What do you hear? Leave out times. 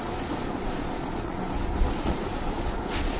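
Whiteboard duster rubbing across a whiteboard in repeated wiping strokes, a soft scuffing swish that rises and falls with each stroke.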